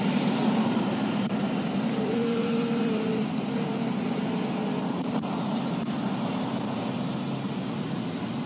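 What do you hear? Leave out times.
Steady low drone of idling vehicle engines and highway traffic.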